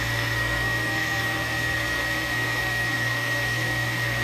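Two Trees SK1 CoreXY 3D printer running its shaper calibration: a steady, even whir like a fan, with a thin high whine on top and a low hum underneath.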